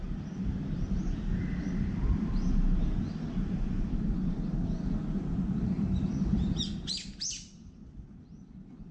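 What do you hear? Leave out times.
Small birds chirping in short, high calls.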